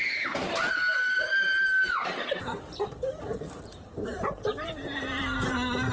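Two long, high, held screams from a person, then a pig squealing in wavering cries as it is grabbed and held.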